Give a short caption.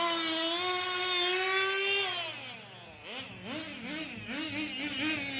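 Tamiya TGS nitro RC car's small glow-plug engine running hard, revving up and dropping back over and over as the car makes runs and passes. The engine's pitch sweeps up and down with each run, and it is loudest as the car comes close.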